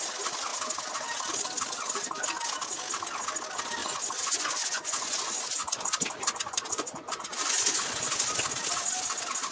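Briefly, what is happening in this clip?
Sandpaper rasping by hand over a primed Mazda RX-7 bumper in a continuous scratchy hiss, with a few brief pauses as the strokes stop and restart.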